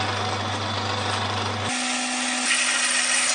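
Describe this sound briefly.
Drill press running a twist drill into the wrench's metal pivot pin: a steady motor hum with cutting noise.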